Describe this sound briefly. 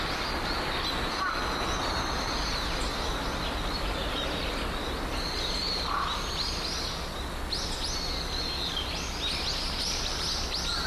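Outdoor ambience: a steady low rumble with many small birds chirping continuously over it, and a few faint brief calls now and then.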